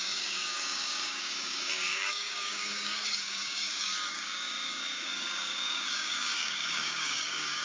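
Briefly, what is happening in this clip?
Angle grinder with a cutting disc cutting into the steel centre of a riding-mower wheel around the hub: a loud, steady grinding screech.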